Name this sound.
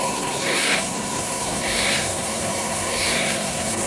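spray gun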